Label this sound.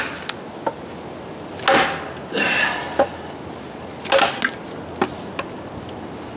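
machete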